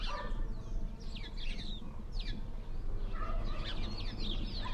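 Many small birds chirping in quick short notes, thinning out about two seconds in and busier again toward the end, mixed with calls from farmyard fowl.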